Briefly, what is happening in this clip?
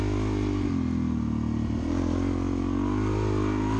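Suzuki DR-Z400's single-cylinder four-stroke engine being ridden along a dirt trail, its revs rising and falling again and again as the throttle is worked.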